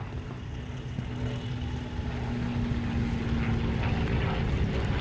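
Piston-engine propeller aircraft droning overhead, growing gradually louder, with a brief dropout near the end.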